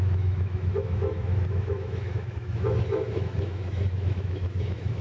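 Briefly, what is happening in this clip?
Amtrak diesel locomotive giving a horn salute.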